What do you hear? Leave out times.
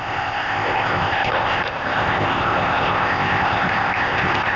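A bunch of road racing bicycles sweeping past through a corner: the whir of tyres on pavement and the buzz of coasting freewheels, building steadily louder as the group arrives, with a few sharp clicks.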